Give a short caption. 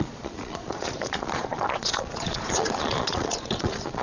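Close-miked eating of cookies-and-cream ice cream with Oreo pieces.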